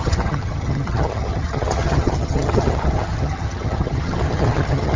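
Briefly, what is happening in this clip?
Wind buffeting the camera microphone during a fast ride on an electric mountain bike, a steady low rumble, with the tyres rolling over a dirt and gravel road.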